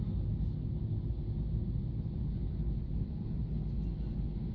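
Steady low rumble of a jet airliner's cabin with the engines running, heard from a passenger seat, with a faint steady hum under it.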